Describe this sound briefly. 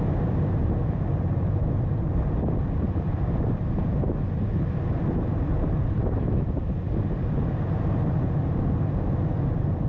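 Dodge Ram 3500 pickup driving on a dirt road: a steady low rumble of engine and tyres, with wind buffeting the microphone.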